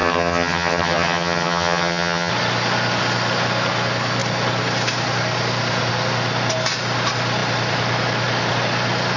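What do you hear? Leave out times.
Fire engine's diesel engine running steadily, a constant low drone under a dense wash of noise.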